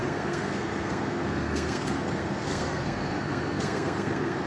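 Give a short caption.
Steady hum of a kitchen fan, with faint clicks as tomatoes are cut into quarters with a small knife and dropped into a metal baking tray.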